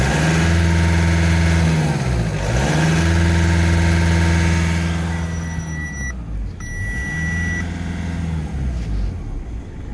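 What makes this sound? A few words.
diesel engine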